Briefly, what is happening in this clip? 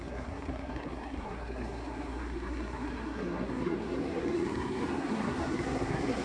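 Müller single-drum roller's diesel engine running as the machine drives past compacting gravel.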